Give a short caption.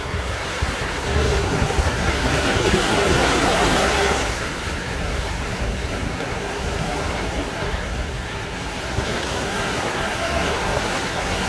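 Small surf lapping on a sandy beach.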